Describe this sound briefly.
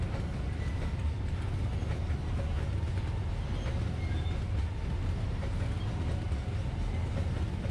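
Open-top coal wagons of a long freight train rolling past a level crossing: a steady low rumble with wheels clacking over the rail joints.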